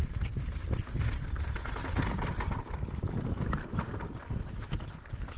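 Yeti SB160 mountain bike riding fast down a dry dirt singletrack: tyres rumbling over the trail, with a constant patter of small knocks and rattles from the bike over bumps, and wind buffeting the microphone.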